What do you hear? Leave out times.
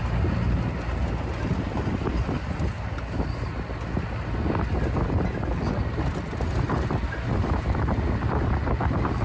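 Safari vehicle driving, its engine and road rumble steady and low, with wind buffeting the microphone.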